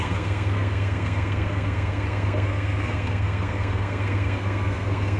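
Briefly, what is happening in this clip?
A steady low hum.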